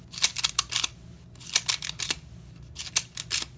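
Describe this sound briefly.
Steel bits clicking and rattling against the hex socket of an interchangeable-bit screwdriver as they are pulled out and pushed in: irregular sharp clicks, often several in quick succession.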